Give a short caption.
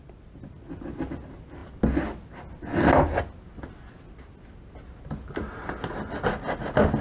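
A dull folding knife scraping and tearing through packing tape on a cardboard box in several short bouts.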